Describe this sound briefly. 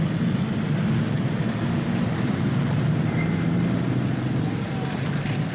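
Busy street ambience of many overlapping voices chattering.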